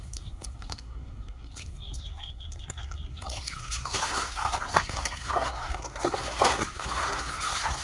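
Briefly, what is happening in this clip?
Hands groping and splashing in shallow muddy water, feeling for fish.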